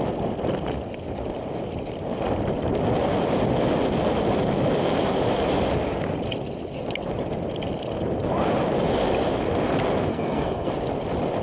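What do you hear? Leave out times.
Mountain bike descending a dirt singletrack heard from a helmet camera: wind rushing over the microphone together with tyre and frame rattle, swelling and fading with speed.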